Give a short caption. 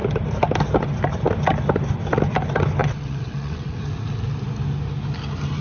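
Plastic Flo-Master half-gallon hand-pump garden sprayer being pumped.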